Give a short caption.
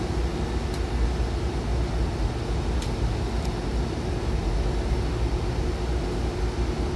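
Steady hum and low rumble of a Hankyu commuter train standing at a platform with its doors open.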